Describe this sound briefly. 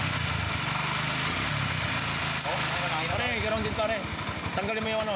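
A 125 cc motorcycle engine running steadily at idle, having just been started. It is being run to test the charging system after a full-wave conversion.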